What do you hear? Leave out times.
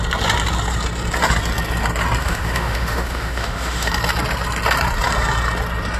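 Tractor engine running steadily as it pulls a working manure spreader across a field, with scattered sharp cracks and crunches over the drone.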